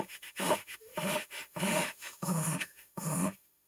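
White coloring pencil sketching on a black canvas: a run of short scratching strokes, about two or three a second, with brief gaps between them.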